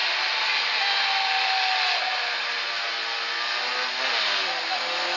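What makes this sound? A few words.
race car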